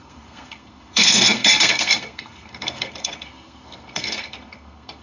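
Metal five-star base of a vintage office chair on new rubber casters being set rolling across a rough concrete floor: a loud metallic clatter about a second in, lasting about a second, then a few lighter knocks.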